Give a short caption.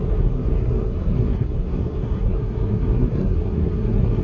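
Volvo V60 Polestar's turbocharged and supercharged 2.0-litre four-cylinder pulling hard at high speed, heard inside the cabin together with wind and tyre noise, its pitch rising slowly.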